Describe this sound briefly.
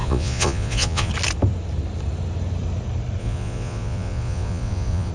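Air rifle firing.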